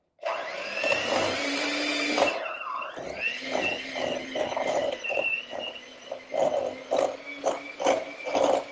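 Electric hand mixer running with its beaters in stiff, unsoftened cream cheese and sugar, starting about half a second in. The whine dips briefly about three seconds in, and the sound pulses about twice a second as the beaters work through the mix.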